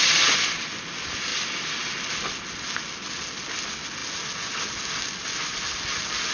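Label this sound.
firework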